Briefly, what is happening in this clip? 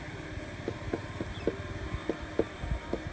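Handling noise as a black rubber strip is stretched and wrapped tightly around a small wooden crossbow stock: irregular small creaks, taps and rubs of rubber on wood and fingers over a low rumble.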